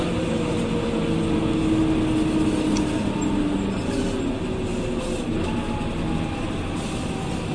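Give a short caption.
Ikarus 280 articulated bus's Rába D10 six-cylinder diesel engine running as the bus is driven, with whine from its ZF 4HP 500 automatic gearbox gliding slowly in pitch over a steady rumble.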